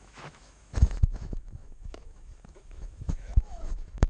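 Handling noise as an action camera lying in dry grass is picked up and held: a run of loud low thumps and clicks with rustling, starting about a second in.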